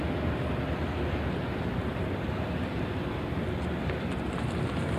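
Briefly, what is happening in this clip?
Busy city street traffic noise, a steady wash of cars and traffic.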